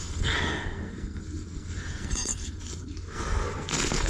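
Thin metal tent stakes being pulled out of hard, dry ground beside a nylon tent, with scraping and fabric rustling. There is a short metallic clink about halfway through and a louder scrape near the end.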